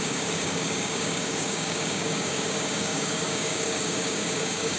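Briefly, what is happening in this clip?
Sawmill band saw running steadily and cutting through a mahogany log.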